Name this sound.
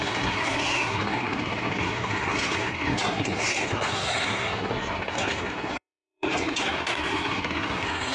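tractor engine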